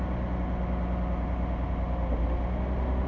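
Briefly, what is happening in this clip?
Komatsu hydraulic excavator's diesel engine running steadily while the arm and bucket are worked, with tones that shift as the load changes.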